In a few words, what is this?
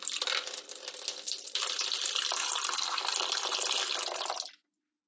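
magnetic balls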